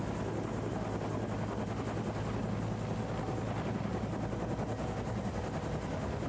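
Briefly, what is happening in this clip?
Turbine helicopter running close by, its two-bladed main rotor beating in a steady rapid chop as it lifts off into a low hover.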